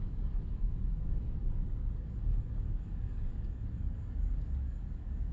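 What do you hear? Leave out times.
A car driving along a suburban road.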